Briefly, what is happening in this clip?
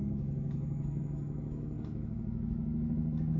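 Kenworth W900 semi truck's diesel engine pulling under load, its note and a high turbo whistle slowly rising.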